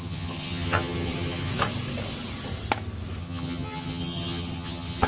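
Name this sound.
wok stirring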